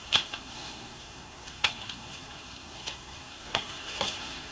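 A handful of light, sharp clicks and taps, spread out over a few seconds, as the staple magazine of a Parkside PET 25 electric nailer-stapler is handled and slid back into the tool.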